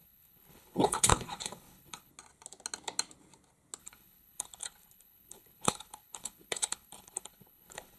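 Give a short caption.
Small clicks, taps and rattles of a plastic 1/16-scale RC truck body and small hand tools being handled as the body is screwed back on.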